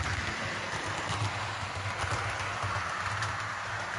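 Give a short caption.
Model electric locomotive pulling Roco Deutsche Bahn coaches around a layout.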